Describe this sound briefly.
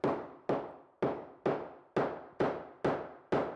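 Hammer tapping rapidly on a hard floor to knock off crusted residue.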